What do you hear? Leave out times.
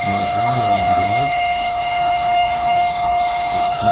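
Civil-defence-style outdoor siren sounding the nightly curfew for minors.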